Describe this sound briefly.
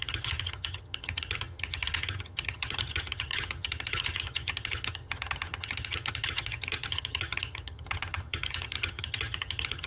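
Fast, continuous typing on a mechanical keyboard with lubed Durock POM linear switches (Krytox 205g0) in a KBDfans KBD67 Lite R2 with doubleshot ABS keycaps.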